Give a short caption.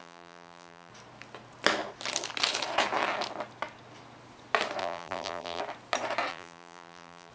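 Rustling and rubbing of a micro USB cable being handled and uncoiled in the hands, in several noisy bursts.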